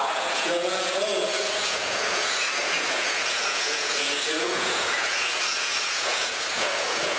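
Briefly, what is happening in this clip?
Electric 2WD R/C stadium trucks running on an indoor dirt track: a steady mix of motor and tyre noise, with people's voices in the hall.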